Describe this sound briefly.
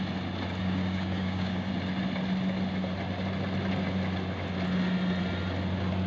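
Rice combine harvester's engine running steadily as the machine moves through the paddy cutting and threshing rice.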